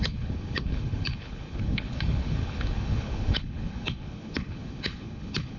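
Hatchet striking the shell of a cooked spider conch to crack it open: a run of sharp knocks, about two a second, with a pause of just over a second partway through.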